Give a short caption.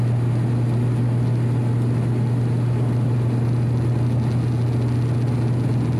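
Turboprop airliner at takeoff power heard from inside the cabin beside the engine: a loud, steady low propeller hum over rushing engine and air noise, through the takeoff roll and climb-out.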